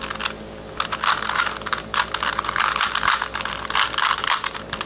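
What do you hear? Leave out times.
Plastic 3x3 Rubik's cube being turned quickly by hand during a solve: rapid runs of clicking and clacking as the layers turn, broken by a few short pauses.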